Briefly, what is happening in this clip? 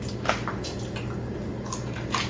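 A person chewing food.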